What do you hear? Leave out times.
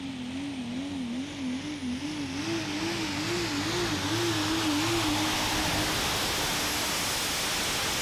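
Super stock Dodge Ram diesel pulling truck running flat out under the load of a pulling sled.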